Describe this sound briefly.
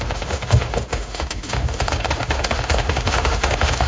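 Wire balloon whisk beating powdered sugar into a thick cream in a glass bowl, the metal wires ticking rapidly against the glass in a fast, steady rhythm, with an occasional louder knock.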